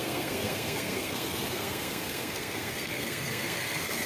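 Steady rush of heavy rain falling over a swollen, flooding river, with now and then a faint tick of a drop.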